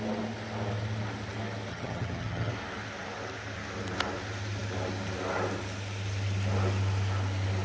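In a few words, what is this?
airplane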